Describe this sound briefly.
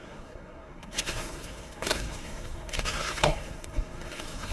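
Scraping and rustling through debris with a few short metallic clinks that ring briefly, as an old wood stove is worked loose.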